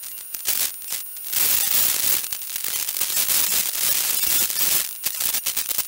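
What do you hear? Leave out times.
Static hiss and crackle from an analog 5.8 GHz FPV video receiver's audio, surging in loud irregular bursts as the weak video signal breaks up. A faint steady high tone runs under it.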